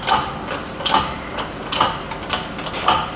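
Hand pump of a 20-ton hydraulic shop press being worked slowly, stroke by stroke: a faint clicking, about five clicks evenly spaced less than a second apart, as the pressure is built up toward 20 tons.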